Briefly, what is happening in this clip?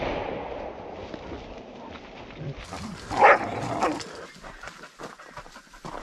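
A pig-hunting bailing dog barking at a bayed wild boar.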